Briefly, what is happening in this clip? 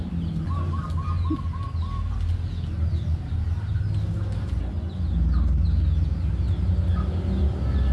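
Birds calling: many short, high chirps repeated again and again.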